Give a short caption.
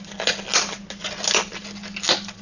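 Trading card pack wrapper being torn open and handled: a string of short sharp rips, crinkles and clicks, several times over.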